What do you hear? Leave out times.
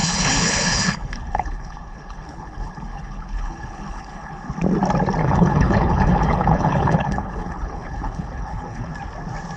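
Scuba diver breathing through a regulator underwater.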